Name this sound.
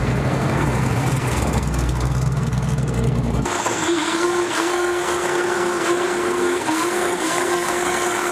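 car burnout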